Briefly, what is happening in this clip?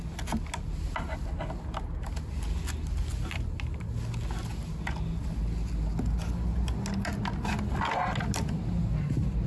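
Handling noises from a mobility scooter's battery pack: scattered clicks, scrapes and knocks of plastic casing, connectors and sealed lead-acid batteries being worked on by hand, over a steady low rumble.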